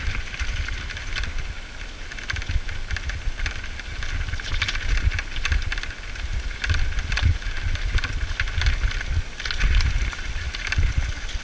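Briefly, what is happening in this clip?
Mountain bike descending a rocky track, heard from the rider's helmet camera: tyres rumbling over loose stones, with frequent sharp knocks and jolts as the bike hits rocks.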